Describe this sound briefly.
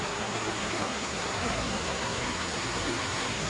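Shallow mountain stream running over rocks and small cascades, a steady rush of flowing water.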